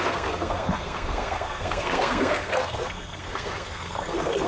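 Water splashing and lapping at the bow of a kayak as it is paddled along, in irregular splashes over a steady watery hiss.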